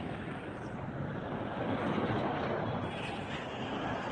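Road traffic passing close by: a steady rush of vehicle engines and tyres.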